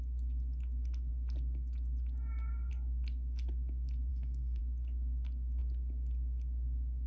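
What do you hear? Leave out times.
Kitten lapping water from a glass bowl: a run of small wet clicks.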